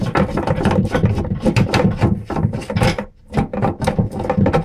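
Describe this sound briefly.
Plastic tail nut of an old toilet fill valve being unscrewed under the cistern: a run of irregular plastic clicks, creaks and rattles.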